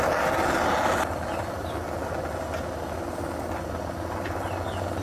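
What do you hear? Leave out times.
Handheld gas torch flame hissing steadily as it heats a seized brake caliper to free the stuck piston.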